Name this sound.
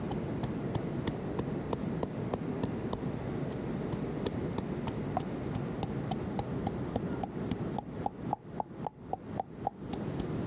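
chopping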